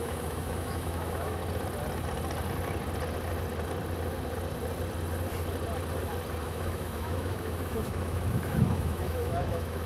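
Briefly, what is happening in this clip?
Jet boat engine idling with a steady low rumble, under background voices.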